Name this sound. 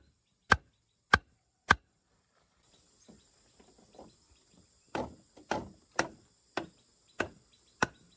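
mallet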